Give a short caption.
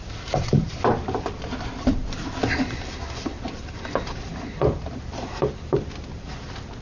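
Plastic engine air box and new air filter being handled and the lid refitted.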